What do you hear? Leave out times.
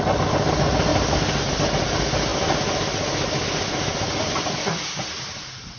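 Small belt-driven air compressor with a half-horsepower McColl electric motor running, with a loud steady hiss of air over the hum of motor and pump.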